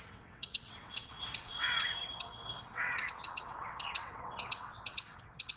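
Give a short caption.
Palm squirrel calling.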